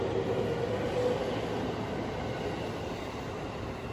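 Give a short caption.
JR Central 313 series electric train pulling away from a station stop, its motors whining in several tones that climb in pitch as it picks up speed.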